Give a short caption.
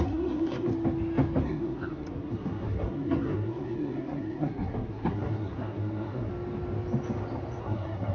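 JR East E233-3000 series electric train running, heard aboard.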